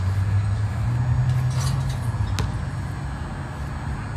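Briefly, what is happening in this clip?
Outdoor background noise.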